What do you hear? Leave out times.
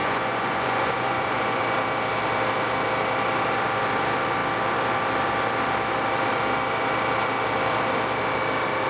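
Old-style sawmill's large circular head saw and its belt drive running steadily with no cut under way, a constant hum with a steady high whine.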